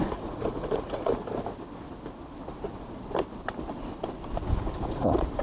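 Scattered plastic clicks and knocks from a hand working the switch on the lid of a battery-powered bait-bucket aerator that will not start. The owner puts the fault down to a bad contact. The sharpest click comes about halfway through, with a few more near the end.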